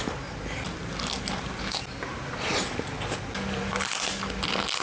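Close-up eating sounds: chewing with a run of crisp crunches. The loudest crunches come about four seconds in and near the end, as a dry cassava cracker (kerupuk opak) is bitten.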